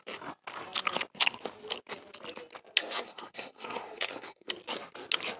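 A person eating chicken and rice by hand: wet chewing and lip smacking, a string of short irregular smacks, with one sharp click about three seconds in.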